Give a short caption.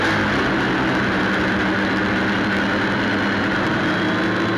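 Quadcopter drone's motors and propellers buzzing steadily, picked up close by its onboard camera, the pitch of the hum shifting slightly now and then as it descends.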